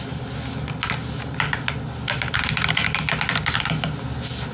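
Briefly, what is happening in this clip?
Typing on a computer keyboard: a few scattered keystrokes.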